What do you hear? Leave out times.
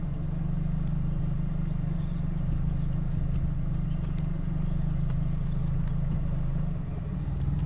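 Car creeping slowly, its engine running low with the pitch rising and falling a few times.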